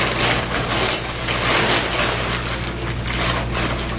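Plastic mailer bag crinkling and rustling as clothing is pulled out of it, with one sharp, louder crackle near the end.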